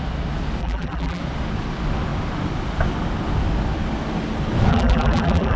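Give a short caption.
Low wind rumble buffeting the microphone during a walk.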